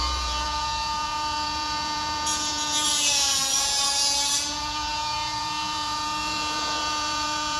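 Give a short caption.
Small cordless rotary grinding tool running with a steady whine.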